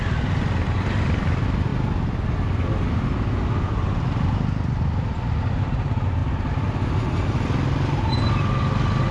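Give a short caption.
Dense street traffic of motorbikes and auto-rickshaw tuk-tuks, heard from among it while moving: steady low engine and road noise throughout.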